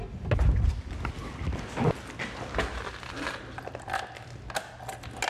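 Scattered clicks, knocks and rustling of hand-handling noise as keys are taken from a wall cabinet.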